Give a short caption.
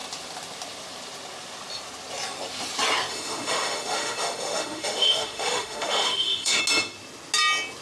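A spoon scrapes tomato paste out of a stainless-steel mixer-grinder jar into a cooking pan.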